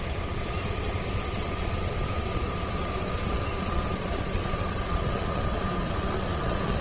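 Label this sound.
road traffic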